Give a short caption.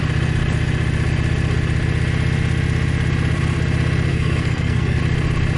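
Indian Challenger's big V-twin engine running steadily under the rider, holding an even engine speed with no revving.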